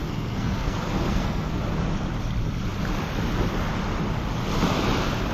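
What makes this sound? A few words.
waves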